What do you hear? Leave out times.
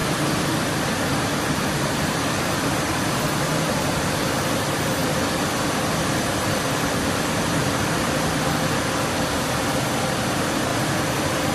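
Motimac S6 brush sander running: its motors and sanding brushes make a steady mechanical din, with a few thin steady tones over it.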